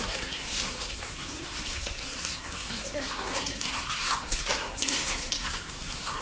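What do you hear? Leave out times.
Spring water running steadily from spouts into a stone trough, splashing over hands being washed in it.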